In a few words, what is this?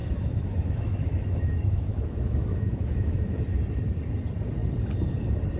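train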